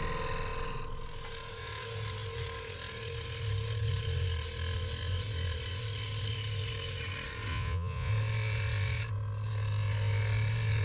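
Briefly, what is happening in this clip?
Bowl gouge cutting a spinning beech bowl blank on a Nova Saturn DVR lathe: a continuous hiss of wood being cut over the steady whine of the lathe's motor.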